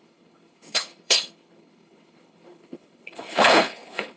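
Kitchen dishes and utensils being handled: two sharp clicks about a second in, then a louder clatter a little past the middle, followed by a few lighter knocks.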